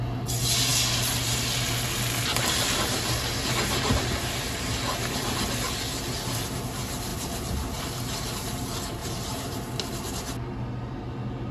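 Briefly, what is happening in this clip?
Beaten egg hitting hot salad oil in a frying pan and sizzling as it is stirred with chopsticks into scrambled egg.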